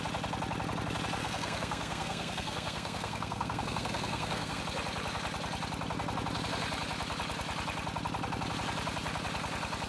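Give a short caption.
Diesel-engine-driven circular sawmill blade ripping lengthwise through a log. The engine runs steadily under load, with the rasp of the blade cutting wood throughout.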